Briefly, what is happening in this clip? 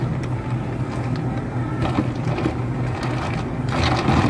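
Steady low hum of café equipment under scattered clinks and knocks of plastic cups and ice as iced lattes are put together.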